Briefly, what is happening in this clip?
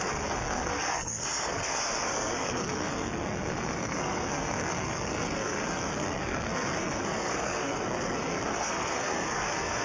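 Jump plane's engine droning steadily in the cabin.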